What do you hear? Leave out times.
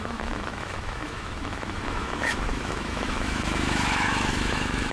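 Steady rain falling on a wet street, with scattered drops ticking sharply close by.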